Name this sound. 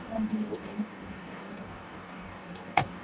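computer mouse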